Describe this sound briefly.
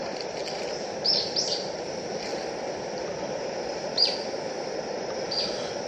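Iwatani Junior Compact cassette-gas burner running under a pot, a steady hiss of the gas flame.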